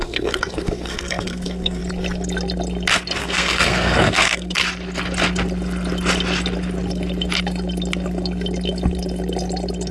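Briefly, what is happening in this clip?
Inside a home aquarium, heard underwater through a GoPro's waterproof housing: a steady low hum from the tank's pump, with a stream of air bubbles bubbling and clicking.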